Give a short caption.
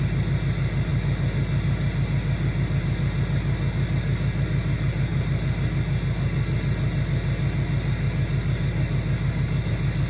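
LMM Duramax 6.6-litre turbodiesel V8 idling steadily, its exhaust pulses heard at the tailpipe, with the engine still cold in 15-degree weather.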